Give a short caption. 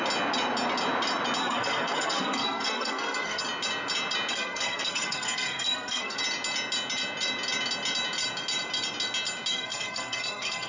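Railroad grade-crossing warning bells ringing fast and steadily as the crossing activates and the gates come down, warning of an approaching train.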